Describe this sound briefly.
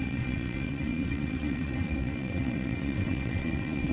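Empty Union Pacific intermodal freight cars rolling through a crossing: a steady low rumble and clatter of steel wheels on rail, with a thin steady high tone riding over it.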